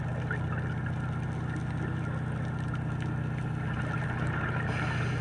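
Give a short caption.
Underwater.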